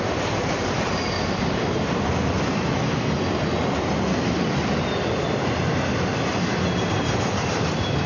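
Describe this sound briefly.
Freight train's boxcars and autoracks rolling past close by: a steady rumble and clatter of steel wheels on rail, with faint high wheel squeals now and then.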